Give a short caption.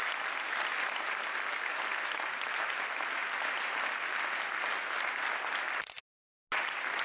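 Large audience applauding steadily, a dense clatter of many hands clapping.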